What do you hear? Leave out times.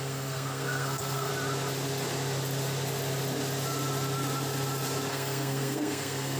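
A steady low machine hum, like a small fan motor.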